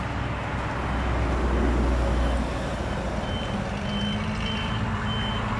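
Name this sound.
truck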